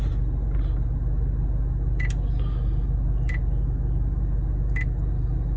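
2014 Honda Accord touchscreen audio unit beeping once for each digit pressed while the radio security code is keyed in: three short beeps about a second and a half apart. A steady low hum fills the car's cabin underneath.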